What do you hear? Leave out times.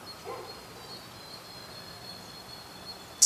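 Cicada singing.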